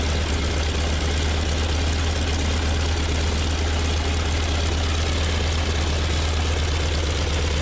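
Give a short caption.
Wright R-975 nine-cylinder radial engine of a Vultee BT-15 running steadily at low power on the ground, propeller turning, with a deep, even drone. It is being fed fuel by the hand wobble pump because the engine-driven fuel pump is defective.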